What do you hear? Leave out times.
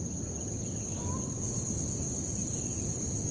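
Night ambience of crickets.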